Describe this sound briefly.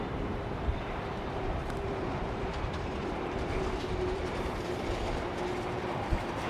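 Airbus A330 twin-engine jet on final approach, its engines giving a steady roar with a faint tone that slowly drops in pitch as it passes. A couple of brief knocks stand out.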